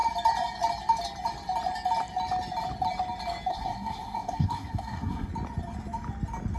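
Metal bells on the walking cattle clanking irregularly, a few strikes a second, growing fainter in the second half as the herd moves off.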